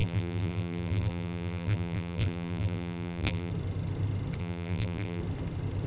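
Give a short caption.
Small, irregular metallic clicks and scrapes of a hook pick and tension wrench working the pins of a cheap padlock under heavy tension.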